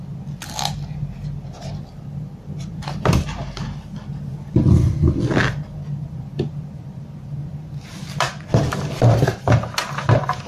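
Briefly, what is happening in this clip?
Handling noise from unpacking a set-top box: a cardboard box rustling and scraping as it is handled.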